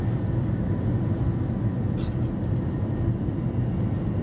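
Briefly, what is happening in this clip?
Airbus A321 jet engines heard from inside the cabin, humming steadily while the plane taxis.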